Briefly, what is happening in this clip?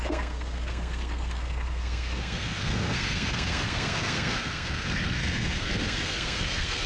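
Water noise from a sailing yacht's bow moving through the sea.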